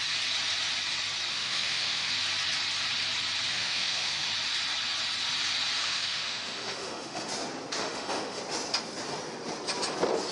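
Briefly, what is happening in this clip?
Automatic transformer soldering machinery running.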